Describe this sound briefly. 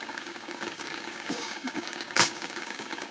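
Heavy rain falling steadily on a yurt's roof, a continuous hiss. A few sharp clicks and rustles come from a cardboard box being slit open and its flaps handled.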